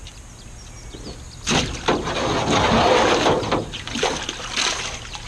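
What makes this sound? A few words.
water splashing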